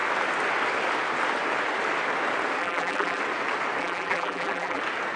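An audience applauding steadily, tapering off near the end.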